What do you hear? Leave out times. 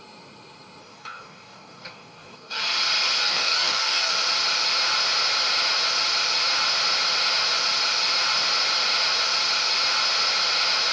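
DCC sound decoder in a Hornby BR Standard Class 2MT model steam locomotive playing steam sounds while the engine stands: a few short clicks.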